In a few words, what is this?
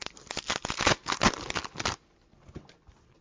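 card pack wrapper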